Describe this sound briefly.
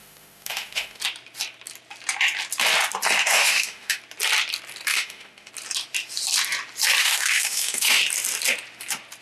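Parchment paper rustling and crinkling under a soft baked loaf as it is lifted and handled.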